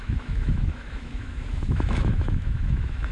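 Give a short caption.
Wind rumbling on the camera microphone as a mountain bike descends a rough dirt trail.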